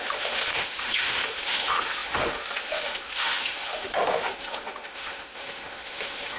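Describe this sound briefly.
Water trickling and splashing.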